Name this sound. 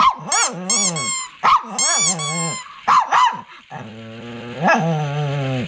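dog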